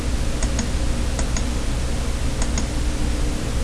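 Computer mouse clicking three times, each a quick pair of faint ticks from button press and release, over a steady low electrical hum and hiss.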